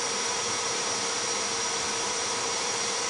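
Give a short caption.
CNC machine spindle running steadily at 6000 rpm while an indexable carbide-insert engraving tool cuts lettering 0.6 mm deep into acrylic, under a cold-air blast on the cut. The sound is a loud, even hiss with a few steady whining tones.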